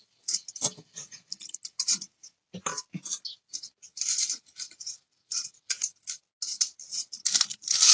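Fingers mixing rice and dal on a stainless steel plate: irregular little scrapes and clicks of the fingertips against the steel, with a longer, louder scrape near the end.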